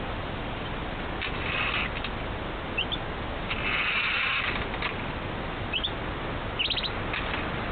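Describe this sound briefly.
Small cage finches chirping: short, high tweets scattered all through.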